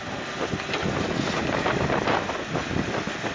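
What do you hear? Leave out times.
Yanmar mini excavator's diesel engine running as its bucket digs into sandy soil.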